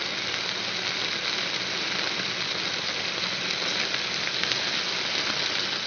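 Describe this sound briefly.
Eggplant, minced pork and scallions sizzling steadily as they fry in a stainless steel pot, with a few faint clicks.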